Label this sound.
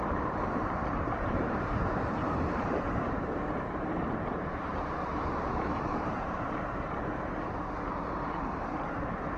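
road traffic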